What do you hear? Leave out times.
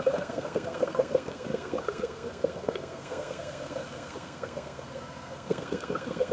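Scuba diver's breathing on a regulator underwater.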